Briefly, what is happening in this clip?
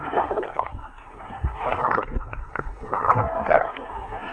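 Sea water sloshing at the surface.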